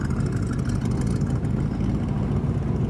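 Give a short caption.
Engine of a rebuilt 1950s Buick sedan running loud and uneven through short open exhaust pipes rigged as a flamethrower.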